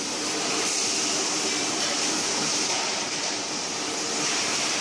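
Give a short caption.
Steady din of steel drum production-line machinery running, with a low hum through it.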